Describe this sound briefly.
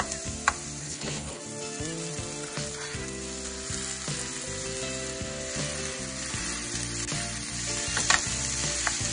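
Chopped onion, grated carrot and ground meat sizzling in olive oil in a nonstick frying pan, with a wooden spatula clicking and scraping against the pan as it is stirred.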